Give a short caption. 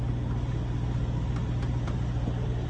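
Heavy diesel truck engine idling steadily.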